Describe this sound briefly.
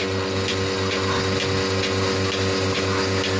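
Portable bucket milking machine running during milking.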